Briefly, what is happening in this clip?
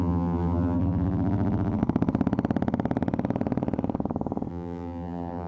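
Motorcycle engines running while riding slowly along the road.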